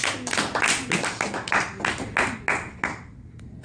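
Small classroom audience applauding, led by sharp, evenly paced hand claps close by, about three to four a second, that stop about three seconds in.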